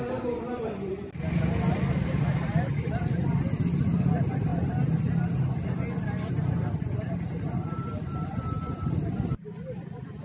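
Road traffic running past with a crowd of people talking over it, starting suddenly about a second in after a short stretch of a man's speech.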